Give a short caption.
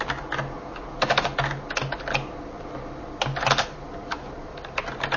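Typing on a computer keyboard in quick bursts of key clicks with short pauses between them.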